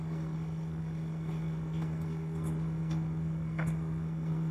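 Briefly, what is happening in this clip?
Small metal hand-planer parts (screws, a blade clamp plate and the blade) clicking and tapping down onto a wooden tabletop while a screwdriver works the blade-assembly screws loose. The clicks are sharp and scattered.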